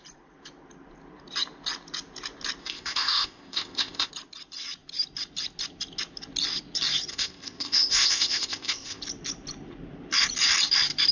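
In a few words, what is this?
dental scaler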